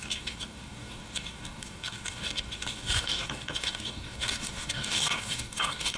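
Scattered light clicks and knocks of plastic electrical connectors and wiring harness being handled and pushed onto engine sensors, with a duller knock about three seconds in and a few sharper clicks near the end.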